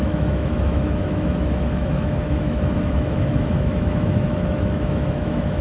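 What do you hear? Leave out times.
Steady low rumble of ethanol-plant machinery with a constant hum in it.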